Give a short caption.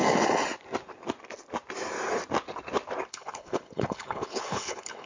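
A person eating kimchi cup ramen: about five long noodle slurps, with chewing and small clicks of chopsticks against the cup in between.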